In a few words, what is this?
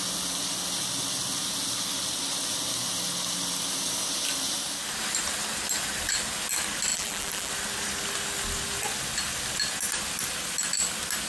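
stir-frying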